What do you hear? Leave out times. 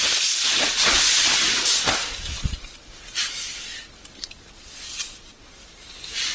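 Nylon sleeping bag, quilt and inflatable sleeping pad rustling and crinkling as they are handled and spread out inside a tent, in irregular bursts with a few quieter pauses.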